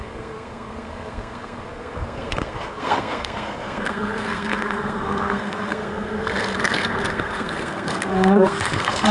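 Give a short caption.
Honeybees buzzing at their hive entrance.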